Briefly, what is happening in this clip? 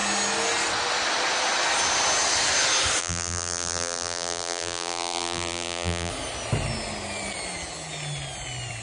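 Makita circular saw with a 1 mm cutting disc cutting through the van's sheet-steel roof.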